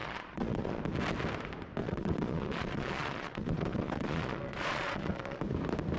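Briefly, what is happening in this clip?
Professional fireworks display.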